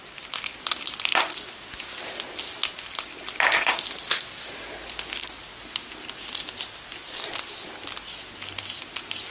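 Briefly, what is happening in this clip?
Close-miked crinkling and crackling with many irregular sharp clicks, from skin-care products being handled near the microphone.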